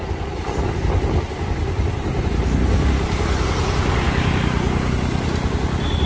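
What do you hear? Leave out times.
Motorbike engine running steadily while riding along an unpaved dirt road, with wind noise on the microphone.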